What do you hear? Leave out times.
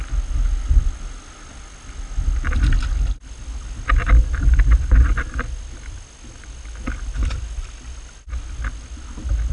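Wind buffeting the microphone of an action camera on a kayak, in gusts, with scattered knocks and clatter.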